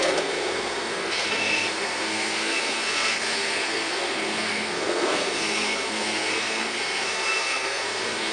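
1999 Kirby G5 upright vacuum cleaner running steadily while pushed across carpet, its motor tone wavering slightly up and down.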